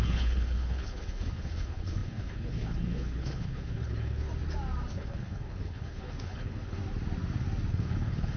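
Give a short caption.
Busy street ambience.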